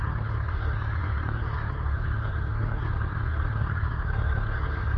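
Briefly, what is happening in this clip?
Ferguson tractor engine running steadily, growing gradually louder as the tractor comes closer.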